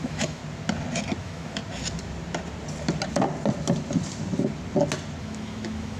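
Clicks and knocks of an electric fan's metal motor end housing and its parts being handled on a table, with a burst of sharper knocks between about two and a half and four and a half seconds in.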